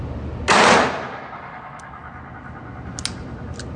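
A single shot from a Beretta 950B Minx .22 Short pocket pistol about a second in, a sharp crack with a short echoing tail off the indoor range walls. Lighter sharp clicks follow near the end.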